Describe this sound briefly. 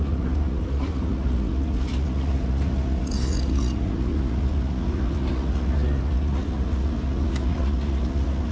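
A boat engine idling, a steady low hum and rumble.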